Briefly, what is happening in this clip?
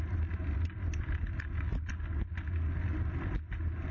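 Steady loud rumble of road vibration and wind picked up by a GoPro Hero 2 mounted on a bicycle's seat post while riding, with most of the sound a low drone.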